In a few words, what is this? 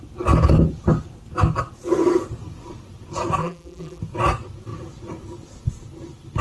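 scissors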